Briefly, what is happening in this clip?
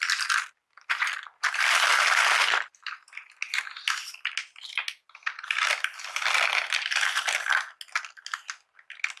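Tissue-paper wrapping rustling and crinkling in irregular bursts as it is handled and its seal peeled, with a few sharp taps between.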